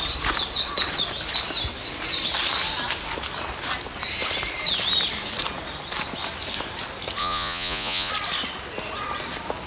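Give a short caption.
Songbirds chirping and calling over and over in the trees.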